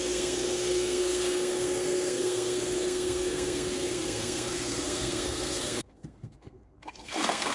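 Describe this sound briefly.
Hot-water extraction suction through a Sapphire Scientific upholstery tool on fabric: a steady rushing hiss with a held whine.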